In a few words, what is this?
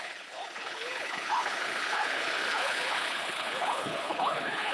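voices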